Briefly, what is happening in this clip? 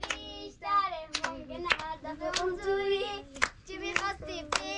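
Boys singing together and clapping their hands in a steady rhythm.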